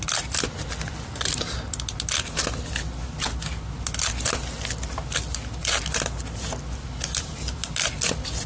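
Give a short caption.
Baseball card packs being opened and the cards handled: a quick, irregular run of sharp crinkles and clicks from the wrappers and cards.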